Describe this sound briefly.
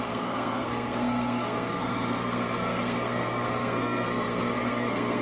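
Toauto induction furnace running, its cooling-water pump humming steadily, a set of even tones.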